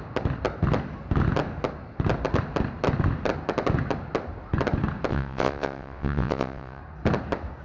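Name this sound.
fireworks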